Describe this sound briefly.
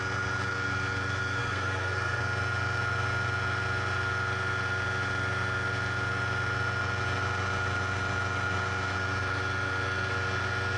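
Paramotor engine and propeller running steadily in flight, holding a constant speed with no change in pitch.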